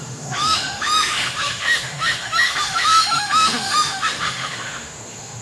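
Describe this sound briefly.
Hornbills calling in loud bursts of rapid notes.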